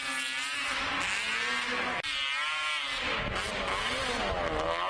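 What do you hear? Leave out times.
Snowmobile engines revving hard and easing off over and over as sleds climb a steep snowy hill. The pitch swings up and down with the throttle, and several sleds are heard in turn.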